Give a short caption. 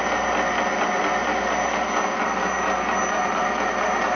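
South Bend metal lathe running steadily under power feed, its boring bar cutting inside an unhardened A2 tool-steel blank. A constant drone of the motor and gear train, with a thin high whine over it.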